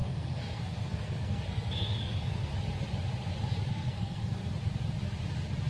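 Steady low rumble of outdoor background noise, with a brief faint high tone about two seconds in.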